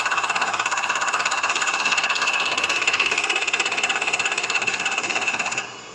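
Common rail injector firing on a CR966 injector test bench, a rapid, even clicking buzz as it sprays into the measuring cups. It cuts off abruptly about five and a half seconds in, leaving a quieter steady running noise.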